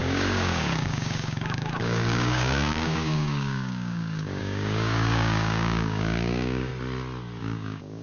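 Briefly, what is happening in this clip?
Honda CRF110 pit bike's small four-stroke single-cylinder engine revving hard. Its pitch climbs and drops again and again as it accelerates and shifts, in five or six loud swells that fade between passes.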